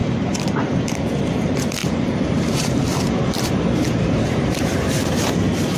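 A puppy chewing on a piece of white plastic, making scattered crinkling, crackling clicks, over a steady low rumble of road traffic.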